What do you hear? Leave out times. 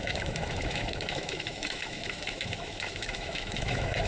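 Scuba diver breathing through a regulator underwater: a steady noisy bubbling and hiss.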